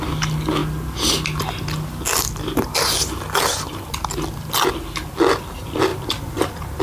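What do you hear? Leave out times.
Close-miked eating of noodles mixed with dried buffalo meat: irregular crunching, biting and chewing throughout.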